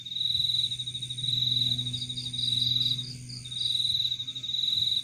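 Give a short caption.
Crickets chirping.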